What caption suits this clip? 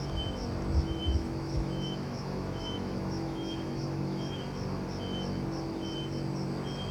Sound effects > Other mechanisms, engines, machines
Parabolic antenna ambience
recorded at Medicina Radio Observatory with zoom h6